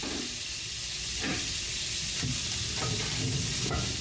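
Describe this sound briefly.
A few light clicks and knocks of new bowls and their packaging being handled, over a steady hiss.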